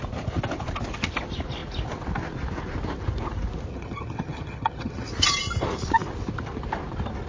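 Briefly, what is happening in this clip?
A race bull's hooves drumming on loose dirt as it runs laps around a tethered pole.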